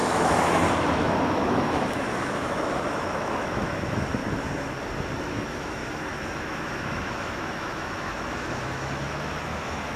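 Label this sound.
engine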